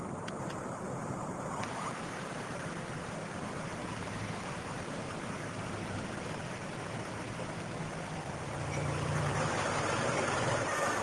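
Street traffic ambience: a steady rush of noise with vehicle engines humming. It grows louder about eight seconds in as an engine runs close by.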